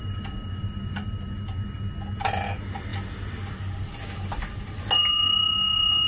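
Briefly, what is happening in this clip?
Warmink Dutch Friese tail wall clock ticking steadily while its bell strike sounds as the hands are turned by hand.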